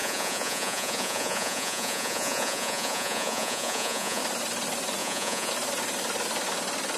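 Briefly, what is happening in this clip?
Borewell drilling rig running while drilling: a loud, even machine noise with a strong hiss and no pauses.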